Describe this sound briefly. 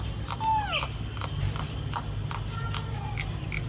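A baby macaque gives a few short squeaky calls that fall in pitch.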